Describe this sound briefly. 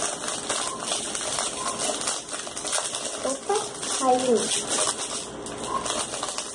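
Small plastic packet crinkling and rustling as it is opened by hand, with many small clicks as tiny plastic charms are handled and set down on a tabletop.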